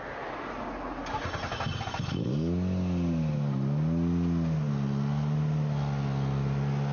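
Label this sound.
rally car engine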